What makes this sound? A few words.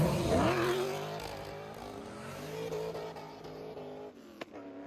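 car exhaust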